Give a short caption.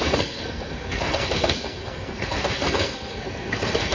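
Freight cars (tank cars and boxcars) of a passing mixed freight train rolling by close at hand. The wheels clickety-clack over the rail joints in a steady, regular rhythm under a continuous loud rumble.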